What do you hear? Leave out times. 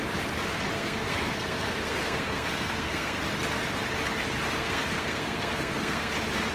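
A 100-ton hydraulic waste-paper baler running, with steady machinery noise from its drive.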